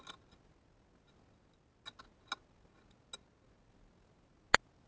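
Handling noise from working a braided rope around the metal handle of an old cast-iron flat iron: a few scattered light clicks and taps, then one sharp, louder click near the end.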